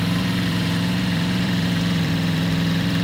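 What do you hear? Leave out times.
Hot rod coupe's exposed V8 running at a steady idle through open side exhaust pipes.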